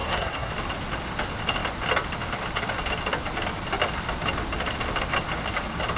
Early Morning Storm, Houston, Texas - Early Morning Storm
A bit of thunder and raindrops falling on a metal awning over our front porch.
Sony PCM D50